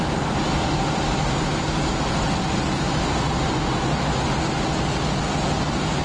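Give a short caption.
Loud, steady drone of a passenger ship's engine-room machinery running, an even roar with a low hum under it that does not let up.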